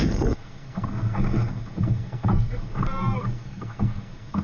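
Low rumble of wind and water around a kayak at sea, with faint voices in the background and one short knock near the end.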